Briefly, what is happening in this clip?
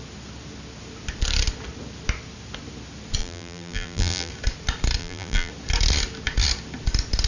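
Ratcheting torque wrench clicking in short bursts as the oil screen cover nuts are run down and torqued to 60 inch-pounds.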